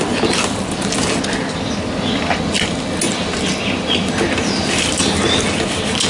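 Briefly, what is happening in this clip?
A hand mixing and gathering rice with mashed fish on a steel plate: soft scraping with many scattered sharp clicks of fingers against the metal.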